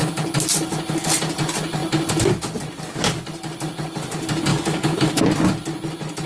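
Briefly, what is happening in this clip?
CNY E900 computerized embroidery machine stitching a design: a fast, even run of needle strokes as the hoop carriage steps the fabric.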